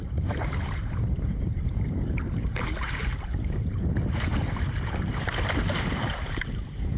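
Strong wind buffeting the microphone in a steady low rumble, with choppy waves splashing and slapping against the kayak's hull in several bursts.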